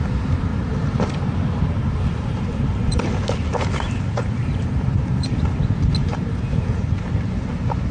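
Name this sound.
baseball mitt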